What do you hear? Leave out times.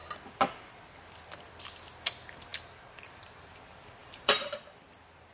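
Scattered clinks and scrapes of a metal fork and spoon against a ceramic plate of instant noodles.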